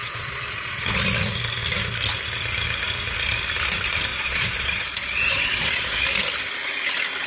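Electric mixer switched on at low speed, its motor humming steadily while the beaters whisk egg whites in a bowl, clicking and scraping against it; it stops near the end.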